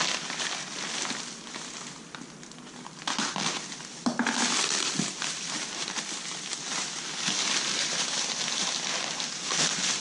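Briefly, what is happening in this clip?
Plastic packaging wrap being crinkled, crushed and pulled off by hand.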